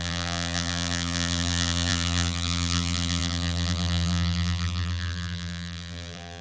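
Single-engine light aircraft's piston engine and propeller running at a steady pitch as the plane rolls past, growing louder to a peak about four seconds in, then fading as it moves away.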